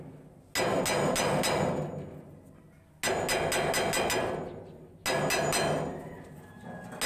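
Key being hammered into the keyway of a bagger mixer's belt pulley hub: four bursts of quick metal-on-metal hammer blows, each dying away in a ringing from the pulley.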